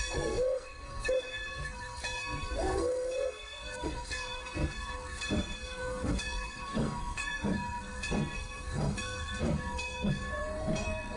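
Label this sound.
steam locomotive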